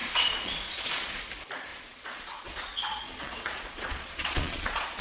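Table tennis balls clicking off bats and tables in quick, irregular succession, some hits with a short high ping, from more than one table in play. A few dull thuds come near the end.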